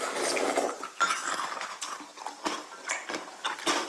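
Wooden spoons knocking and scraping in ceramic mugs, with close-up chewing and slurping of Maltesers soaked in cold milk. The sound is a run of short, irregular clicks.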